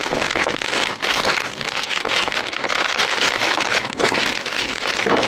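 Plastic bubble wrap crinkling and crackling as it is cut with scissors and pulled away by hand, in dense irregular rustles and clicks.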